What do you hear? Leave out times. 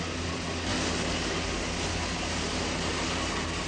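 Water splashing and streaming off a cuttlefish lifted from a hand net.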